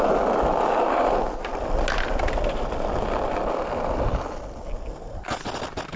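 Skateboard wheels rolling over rough asphalt, a loud steady gritty rumble, with one sharp clack about two seconds in.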